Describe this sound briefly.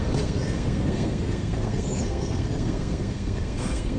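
Train running at speed, heard from on board: a steady, loud rumble of wheels on the rails.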